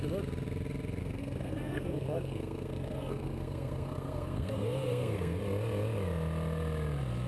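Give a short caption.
Motorcycle engine running steadily under way, heard from the rider's own bike.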